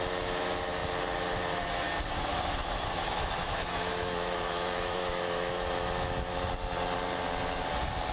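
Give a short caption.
Mobylette moped's small two-stroke engine running at a steady cruising speed, heard from on board with wind rushing over the microphone. The engine note shifts slightly in pitch a couple of times.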